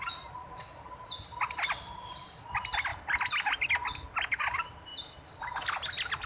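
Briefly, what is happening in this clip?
Stripe-throated bulbuls singing.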